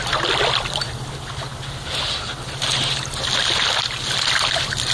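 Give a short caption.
German shepherd digging in sand.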